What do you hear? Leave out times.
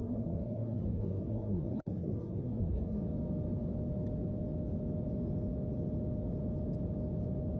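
Steady in-flight cabin noise of an Embraer E175 heard from a window seat: the drone of its GE CF34 turbofans and the rush of air over the fuselage, with a steady hum held throughout.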